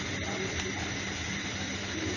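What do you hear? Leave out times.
Steady background hiss.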